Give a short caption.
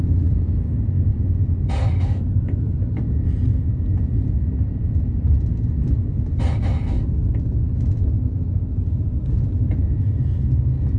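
Steady low rumble of a vehicle driving, engine and tyre noise on a wet road.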